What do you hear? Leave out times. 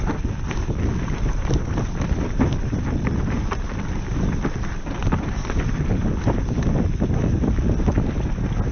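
Mountain bike descending a rough, icy woodland trail, heard from a GoPro that rattles in its mount over the bumps. Wind buffets the microphone over a dense run of small knocks from the bike and camera.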